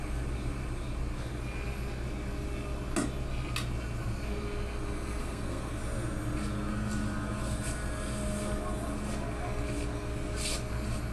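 Steady low hum with a faint drone from a radio-controlled model plane's motor, heard through computer speakers playing back the flight video and re-recorded; the drone's pitch shifts a little in the second half. Two short clicks about three and three and a half seconds in.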